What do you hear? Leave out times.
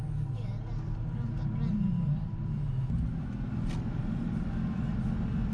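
Car cabin noise while driving: a steady low engine and road rumble, with the engine note rising and falling several times as the car speeds up and slows.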